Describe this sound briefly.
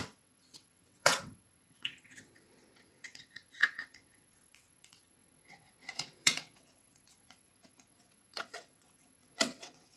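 A thin clear plastic slime container being squeezed and handled while blue slime is worked out of it: a handful of sharp plastic clicks among softer crinkles and sticky crackles.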